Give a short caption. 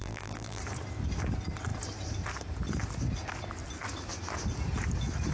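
Wind buffeting the phone's microphone in gusts.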